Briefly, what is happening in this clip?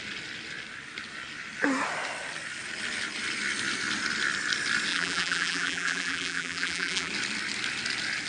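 Battery-powered toy train's small motor and plastic gears whirring, with wheels rattling over snap-together plastic track.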